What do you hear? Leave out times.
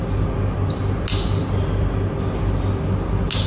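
Andrew Demko AD20i folding knife's blade snapping shut and open on its bearing pivot.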